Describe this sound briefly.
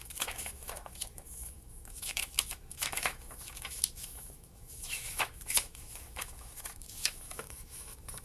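Paper CD booklet rustling and crinkling as it is unfolded and handled.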